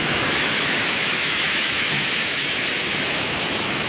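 Steady rushing hiss of a rough sea breaking on a shingle beach, mixed with wind, with two brief brighter hisses about a second apart near the middle.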